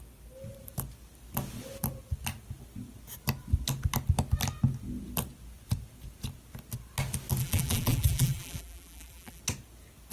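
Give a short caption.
Fingers poking and pressing a fluffy slime, making sharp clicks and small pops.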